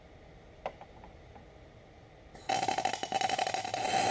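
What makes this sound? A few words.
welder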